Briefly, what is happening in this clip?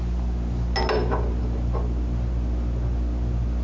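Metal clinks of a hex key on the work-stop bolt of a 4x6 horizontal metal-cutting bandsaw.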